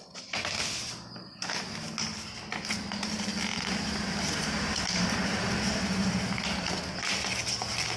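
Paper being folded and creased by hand against a tile floor: rustling and crinkling with a few sharp snaps and taps, the loudest about five and seven seconds in. A low steady hum runs underneath through the middle.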